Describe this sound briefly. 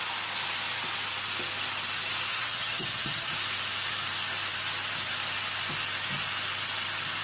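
Cubes of pork neck frying in hot oil in a frying pan.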